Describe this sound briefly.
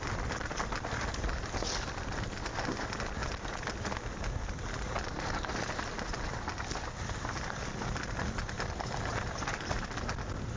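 Steady wind rush on the microphone with tyres crunching and rattling over loose rocks and gravel as an electric mountain bike rides fast down a rough dirt track.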